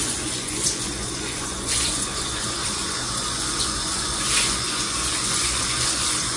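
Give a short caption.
A few sharp knocks.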